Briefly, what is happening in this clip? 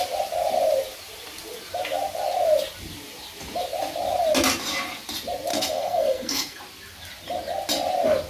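A dove cooing.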